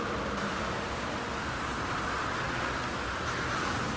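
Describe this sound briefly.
Scania truck on the move: steady engine and road noise.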